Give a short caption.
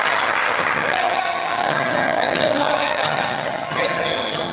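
Basketball bouncing on a hardwood gym floor during play, with players' and spectators' voices echoing through the hall.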